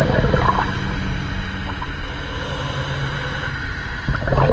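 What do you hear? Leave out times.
Scuba diver breathing through a regulator underwater.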